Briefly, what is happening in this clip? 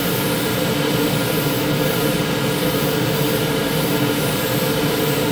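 Airbrush spraying paint at low pressure, about 10–12 psi: a steady hiss of air, with a low steady hum underneath.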